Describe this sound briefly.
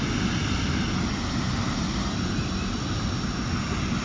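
Steady low background rumble, with a faint steady high tone above it.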